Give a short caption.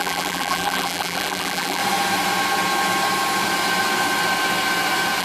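Tefal HV8 1800 W electric meat grinder running steadily with an even whine. It is under load, forcing spiced mince through the sausage-stuffing funnel into the casing.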